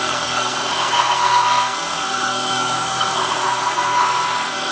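Bridgeport milling machine, converted to CNC, with its spindle turning a half-inch three-flute carbide end mill in hot rolled steel, milling a pre-drilled hole out to final size. A steady machining whine of several tones over a constant hum, a little louder about a second in.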